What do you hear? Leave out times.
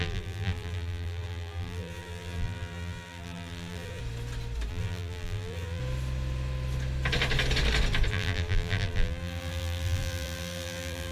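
Diesel engine of a Mustang compact wheel loader working, its pitch rising and falling again and again as it is revved for driving and bucket work.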